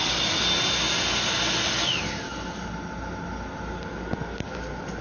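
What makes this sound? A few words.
hand dryer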